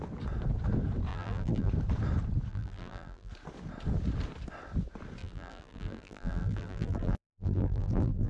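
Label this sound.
wind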